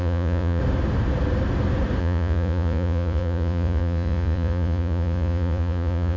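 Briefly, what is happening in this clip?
Cessna 180's six-cylinder Continental O-470 engine and propeller running with a steady drone on approach.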